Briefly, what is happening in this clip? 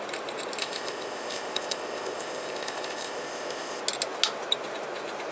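Scattered sharp clicks and clinks of a hex key and small steel parts as the bolts of a web guide's linear raceway carriage are undone and the carriage is taken off its metal base plate.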